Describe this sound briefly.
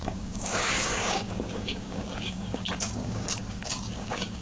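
Close-miked eating: a chicken leg in curry bitten and chewed, with wet chewing clicks and the hand squishing khichuri rice and curry on the plate, over a steady low hum.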